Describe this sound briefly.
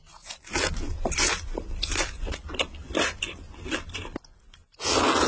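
Close-miked crunchy chewing and biting: many sharp crunches in quick succession.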